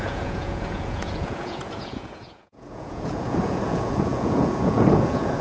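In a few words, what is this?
outdoor ambience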